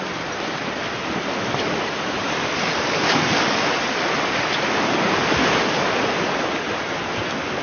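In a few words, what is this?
tent tarp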